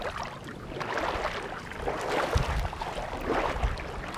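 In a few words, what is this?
wading splashes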